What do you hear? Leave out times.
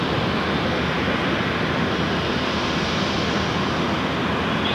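Jet engines of an Airbus A320 rolling along the runway: a steady, even roar.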